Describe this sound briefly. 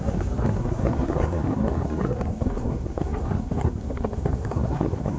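Steady wind rushing over the microphone of a moving motorcycle, with the bike's running engine underneath.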